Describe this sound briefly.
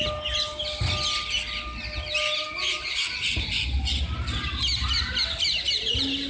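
A large flock of parrots calling all at once, a dense continuous chatter of shrill calls.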